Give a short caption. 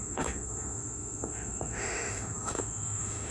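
Steady high-pitched chirring of insects, crickets by the sound of it. Over it come a few sharp taps and soft knocks as hands press pizza dough flat on a wooden cutting board.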